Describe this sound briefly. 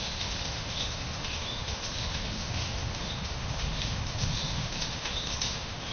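Steady rain falling, with many separate drops heard striking, over a low rumble. A faint, short, high chirp repeats at a steady pace throughout.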